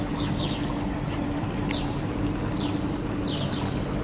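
Small birds chirping, with scattered short falling chirps, over a steady low hum.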